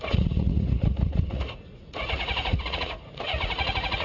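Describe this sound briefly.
Honda CB550's four-cylinder engine being cranked on its starter in several short bursts with pauses between them. It does not settle into a steady idle.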